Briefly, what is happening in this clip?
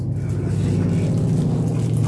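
A low, steady hum with a buzzing edge.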